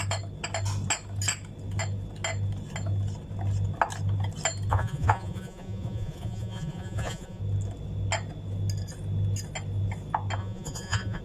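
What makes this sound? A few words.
whisk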